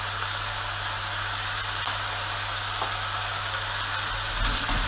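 Diced potatoes sweating in a pot, sizzling steadily and gently, with a light click about two seconds in. Near the end a wooden spoon starts stirring them, adding low knocks and scraping.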